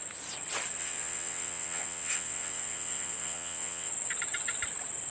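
Steady high-pitched insect buzzing, with a few faint clicks early on and a brief run of rapid ticks near the end.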